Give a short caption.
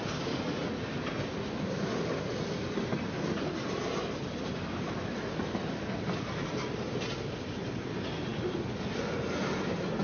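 Train running on the rails: a steady rumble with scattered clicks of the wheels over rail joints.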